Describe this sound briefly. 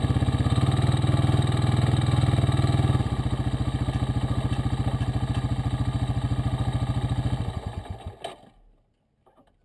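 Honda four-wheeler (ATV) engine running steadily under way.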